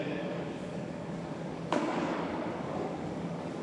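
A single sharp knock that rings briefly, about two seconds in, over a steady low drone in a large, echoing hall.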